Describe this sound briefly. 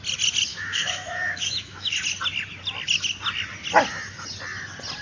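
Birds chirping and calling, with many short repeated notes.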